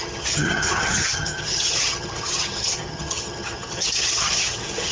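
Baking paper crinkling and rustling in irregular bursts as a sheet of puff pastry is smoothed and pressed out on it by hand.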